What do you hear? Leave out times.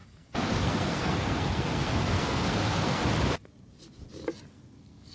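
Knife cutting oranges on a wooden board, heard as a few short sharp knocks.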